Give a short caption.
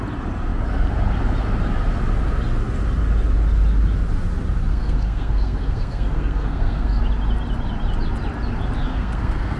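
Street ambience.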